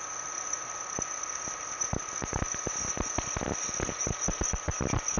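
Atrump variable-speed vertical milling machine drilling into a metal block under power quill feed: a steady high whine from the running machine, with a run of irregular sharp ticks and snaps as the drill cuts, and a short burst of hiss near the end.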